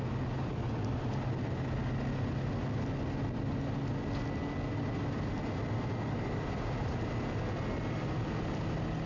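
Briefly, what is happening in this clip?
Porsche 924S's 2.5-litre inline-four engine under hard driving, heard from inside the cabin, its note rising and dropping again and again as the car accelerates, brakes and shifts through an autocross course, over steady road and wind noise.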